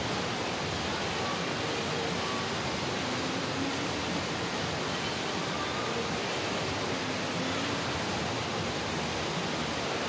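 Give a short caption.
Steady loud rush of water from an indoor standing-wave surf pool: pumped water pouring and churning over the stationary wave.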